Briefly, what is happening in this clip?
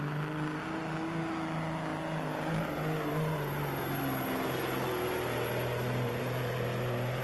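Diesel semi truck engine running hard under full load while pulling a weight sled.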